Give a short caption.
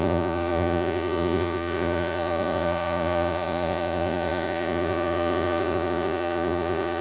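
Truck air horn blowing one long chord of several notes, held steady without a break, over a low rumble.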